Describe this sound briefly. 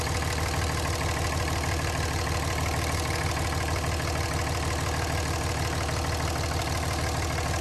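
2006 Dodge Ram 2500's 5.9-litre Cummins inline-six turbodiesel idling steadily.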